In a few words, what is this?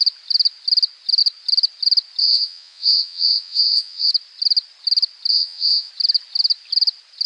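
cricket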